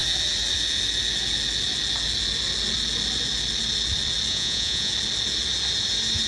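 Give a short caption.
Steady, high-pitched chorus of insects: several high tones held together without a break.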